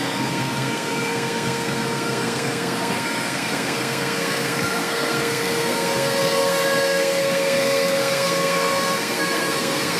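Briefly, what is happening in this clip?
CNC router spindle running as the machine cuts kitchen cabinet components, with its dust extraction going: a steady whine made of several held tones.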